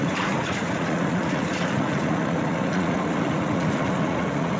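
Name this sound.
electric motor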